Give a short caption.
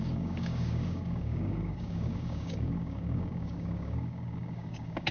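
BMW E39 530d's M57 straight-six turbodiesel idling through a home-welded straight-through exhaust with no muffler.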